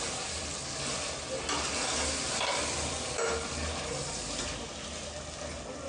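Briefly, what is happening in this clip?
Chicken and ground masala paste sizzling in oil in a pressure cooker while a spoon stirs it. The mix is being sautéed in the oil, and the spoon strikes the pot sharply about half a dozen times.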